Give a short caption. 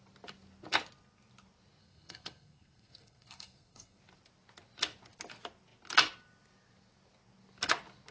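Sharp, irregular clicks and clunks of a manual gearbox's cable-operated shift linkage as the gear lever is worked, its selector levers snapping from gear to gear.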